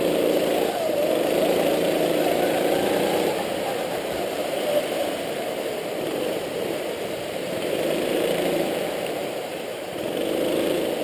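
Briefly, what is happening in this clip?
Go-kart engine heard from on board, its note rising repeatedly as it accelerates and dropping back as the throttle is lifted for the corners.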